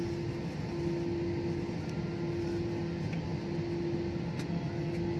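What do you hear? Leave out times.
Jet airliner cabin noise while rolling slowly on the runway after touchdown: the engines run at low power, giving a steady hum that pulses slightly over a low rumble.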